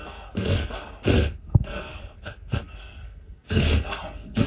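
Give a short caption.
A Labrador breathing noisily in irregular short snorts and snuffles with its nose on the floor as it drifts off to sleep.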